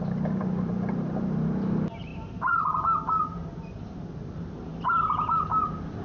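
Zebra dove (perkutut) calling twice, each call a quick stuttering run of high coo notes lasting under a second, the two about two and a half seconds apart. A low steady hum in the first part cuts off abruptly just before the first call.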